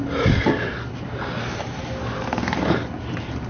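A man straining and breathing hard with effort, with a few knocks and rattles of the mower under him.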